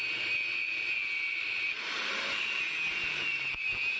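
Handheld angle grinder with a cut-off disc cutting through a metal water pipe: a loud, steady high whine with the grinding hiss of the disc in the steel, easing briefly about two seconds in.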